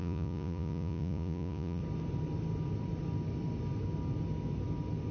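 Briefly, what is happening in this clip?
Cabin noise of an ATR 72 turboprop airliner, heard from a window seat beside the engine while it descends on approach to land: a steady deep drone from the propeller and engine, with a faint steady whine above it.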